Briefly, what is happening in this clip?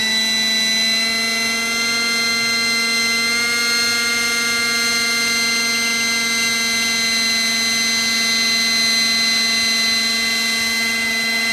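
Electric RC model Gazelle helicopter with a fenestron tail spooling up.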